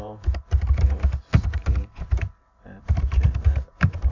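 Fast typing on a computer keyboard: quick runs of keystrokes, each with a low thump, broken by short pauses.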